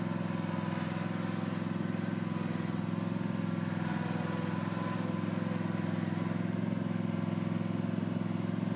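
Cub Cadet XZ5 L127 zero-turn mower's Kawasaki V-twin engine running steadily as the mower drives. About eight and a half seconds in, the engine note falls and the sound drops.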